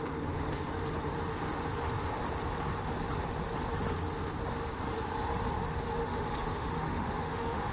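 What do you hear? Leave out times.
Continuous riding noise from a Rawbike electric bike under way: heavy rumble with a hiss of wind and tyres, and a steady motor whine at one even pitch throughout.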